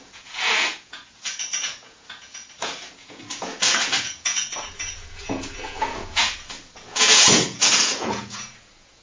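Handling noises from fitting parts of a large composite RC jet together by hand: scattered knocks, rubs and rustles, the loudest a sharp knock about three quarters of the way through.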